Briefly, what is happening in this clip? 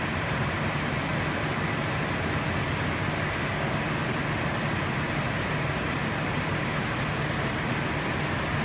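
Utility bucket truck's engine running steadily while the boom is raised: a loud, even, low drone that does not change.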